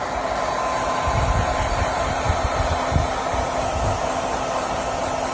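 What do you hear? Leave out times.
Blow dryer running steadily, a rush of air with a faint steady hum, blowing out a Moluccan cockatoo's feathers.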